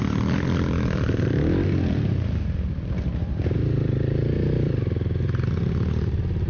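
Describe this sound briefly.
Dirt bike engines running under load up a rutted trail, the pitch rising and falling with the throttle.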